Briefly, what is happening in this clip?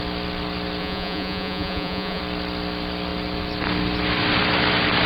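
Steady electrical mains hum with several overtones under a low hiss.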